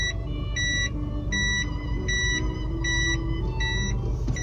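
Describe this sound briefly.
Car's reverse-gear warning beeper: a click as the automatic gear selector goes into reverse, one long high beep.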